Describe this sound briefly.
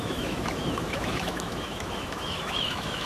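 Wind rumbling on the microphone over choppy water.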